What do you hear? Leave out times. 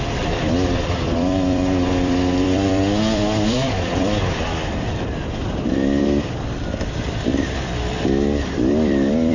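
Off-road enduro motorcycle engine being ridden hard, its pitch rising and falling again and again with quick bursts of throttle and gear changes, over a steady hiss of wind and riding noise.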